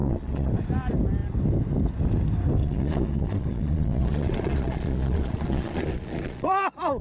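Wind buffeting the microphone of a moving e-bike rider, a steady rumble. Near the end comes a short loud shout as the bike slides out sideways on wet grass.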